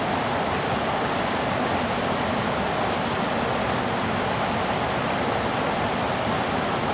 玉門關, 種瓜坑, Puli Township - small waterfall
streams, small waterfall
Zoom H2n MS+ XY
Nantou County, Taiwan, 18 May 2016